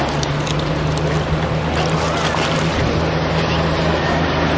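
Boat engine running steadily with a low, even hum, over the wash of river water.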